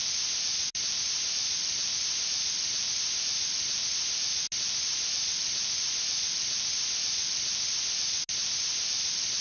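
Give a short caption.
Steady hiss of high-pressure water spray as in a car wash rinse.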